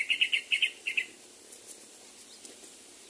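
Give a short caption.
Greater coucal nestling begging calls.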